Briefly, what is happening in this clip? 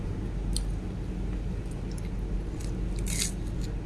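Metal spoon scraping and clinking against a bowl.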